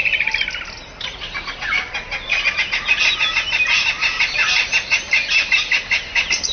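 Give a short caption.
High-pitched, bird-like chirping and rapid trilling calls in three bouts.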